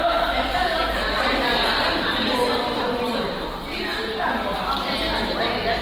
Sanyi Station, Miaoli County - In the station hall
In the station hall, Traffic sound, Many women
Miaoli County, Sanyi Township, 16 February 2017